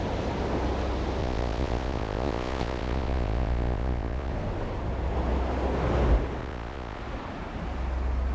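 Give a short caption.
Waves washing in, with wind buffeting the microphone in a steady rushing noise and low rumble.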